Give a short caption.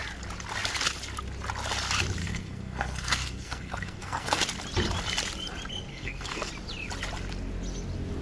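Wet clay mud being worked by hand: irregular soft slaps and squelches.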